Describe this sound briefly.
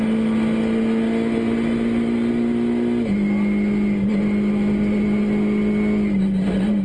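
Škoda Fabia R2 rally car's four-cylinder engine heard from inside the cockpit, running hard at steady high revs on a special stage.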